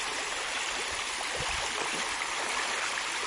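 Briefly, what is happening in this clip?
Bzyb river water flowing, a steady even rush with a few dull low thumps.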